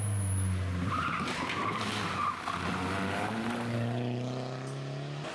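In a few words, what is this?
rally car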